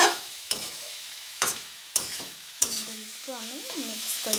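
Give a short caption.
Noodles being stir-fried in a wok: a steady sizzle of hot oil, with irregular clatters and scrapes as a spatula tosses and mixes them against the pan.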